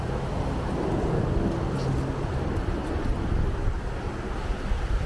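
Wind buffeting the microphone: a steady low rumble that flutters in level.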